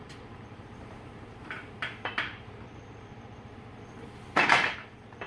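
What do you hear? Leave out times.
Irregular clanks and knocks of a metal hand truck and stacked test weights against a steel floor scale platform as the weights are loaded onto the truck and wheeled off.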